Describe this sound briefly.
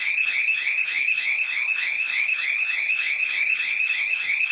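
Burglar alarm sounder going off continuously with a loud, high, rapidly warbling tone. It is a false alarm, which the owner puts down to heat from the wall heater's ignition flame tripping the motion sensors.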